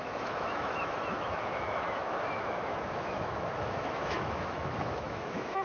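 Steady rush of ocean surf and wind, a beach ambience.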